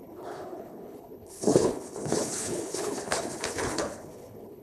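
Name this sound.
pen writing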